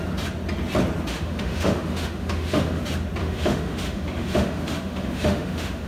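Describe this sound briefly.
Vulcan No. 1 air-powered pile hammer driving a timber pile.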